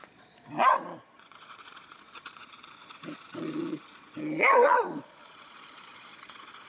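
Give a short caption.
Small black-and-tan dog barking at a toy remote-controlled car in short, sharp bursts.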